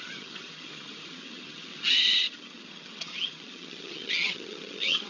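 Iberian magpies calling: one loud, harsh, rasping call a little before halfway, then a few short rising call notes. In the second half a European turtle dove starts its low, purring coo in repeated pulses, over a steady background hiss.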